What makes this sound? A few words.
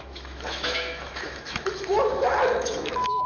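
growl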